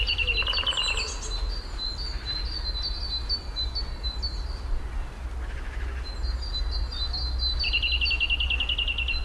Binaural recording of a feint sign of Spring 2021 in a Park in Germany. A Woodpecker can be heard in the right channel. There is a perception of height with the subtle calls of other birds. Date: 20.02.2021.
Recording technology: BEN- Binaural Encoding Node built with LOM MikroUsi Pro (XLR version) and Zoom F4.